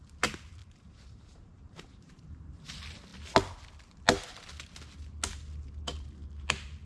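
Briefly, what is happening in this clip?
A hatchet chopping limbs off a downed pine pole: about eleven sharp chops at uneven intervals, some coming in quick pairs.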